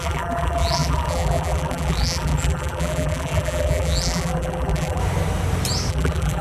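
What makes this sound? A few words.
bird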